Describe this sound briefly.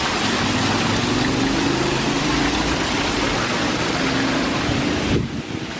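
Water running down a glass water-wall fountain: a steady rushing.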